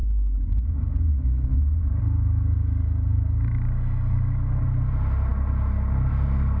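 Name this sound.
jet ski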